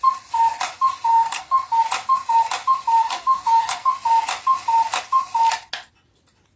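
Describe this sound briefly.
Cuckoo clock calling.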